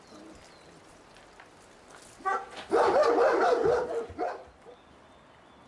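A 5½-week-old Belgian Malinois puppy yelping in play: a short cry about two seconds in, then a loud, drawn-out cry lasting about a second, then one more short cry.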